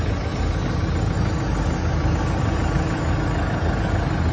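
Engines of heavy lifting machinery, a forklift and a mobile crane, idling steadily.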